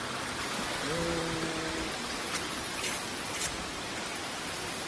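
Steady hiss of a shallow creek flowing. About a second in, a person's voice sounds briefly, and a few faint ticks come later.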